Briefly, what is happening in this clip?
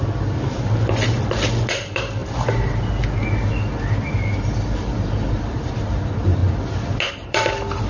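Metal spoon clinking and scraping against a glass mixing bowl as thick cake batter is scooped out. A few sharp clinks are scattered through it.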